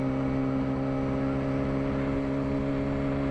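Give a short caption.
2006 Suzuki GSX-R 600's inline-four engine running under way.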